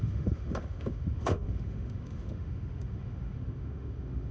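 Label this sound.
rumble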